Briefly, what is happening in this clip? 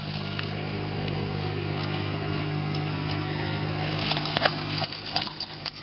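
Two dogs playing: scattered thuds and scuffles of their running on grass, over a steady low hum.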